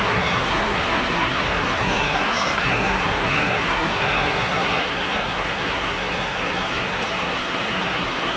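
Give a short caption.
Creek water rushing over rocks, a loud, steady, even rush.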